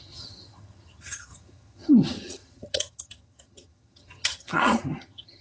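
A man making mouth noises while brushing his teeth: a short falling vocal sound about one and a half seconds in, a few clicks, then a loud noisy burst of breath and spit about four and a half seconds in.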